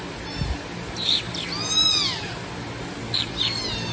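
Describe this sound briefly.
Baby black kitten meowing loudly over and over, about eight high meows that rise and fall in pitch, some short and some drawn out. A steady low hum comes first.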